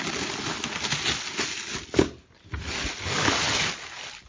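Thin plastic bag crinkling and rustling as it is pulled off a football helmet, with one sharp crack about two seconds in, the loudest moment.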